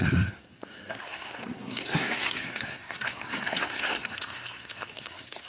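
Water splashing and trickling as a plastic gold pan holding gravel is dipped into muddy water to begin panning, with scattered clicks of grit. A loud low thump comes just after the start as the pan is handled.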